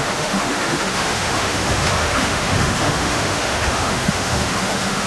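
Heavy rain falling steadily, a dense, even hiss of drops on the water and surroundings.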